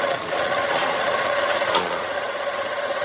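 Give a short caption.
Drill press drilling through a steel part, the motor and spindle running with a steady whine while the twist drill cuts, and a few sharp ticks as chips break off.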